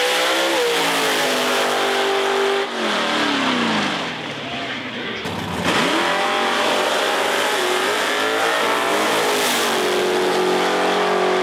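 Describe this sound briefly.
Drag racing cars at full throttle, engines revving in repeated rising and falling sweeps through burnouts and launches off the line. The sound changes abruptly several times.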